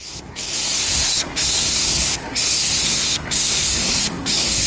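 Spray gun hissing as it sprays coloured coating onto concrete roof tiles, in about five passes of roughly a second each with brief breaks between them.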